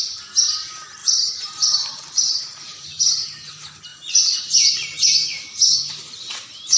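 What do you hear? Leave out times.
Birds chirping.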